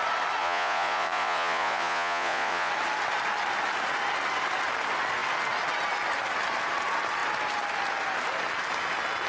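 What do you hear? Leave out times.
Large convention crowd applauding.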